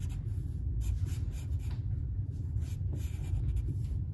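Black Sharpie permanent marker rubbing across paper in many short, irregular strokes while filling in a thick shadow line, over a steady low hum.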